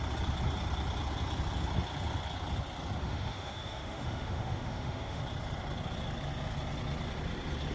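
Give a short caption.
Freightliner Cascadia semi tractor's diesel engine running steadily at idle.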